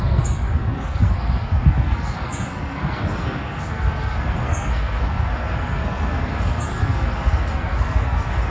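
Outdoor ambience: a steady low rumble, like wind on the microphone, with short high bird chirps every couple of seconds.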